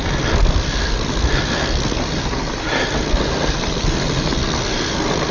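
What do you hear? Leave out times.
Fat bike rolling along a forest trail.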